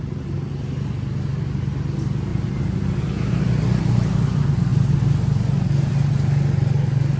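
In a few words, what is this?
engine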